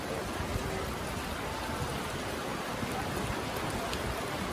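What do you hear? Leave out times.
Steady rain falling on wet stone paving, an even patter of drops with no let-up.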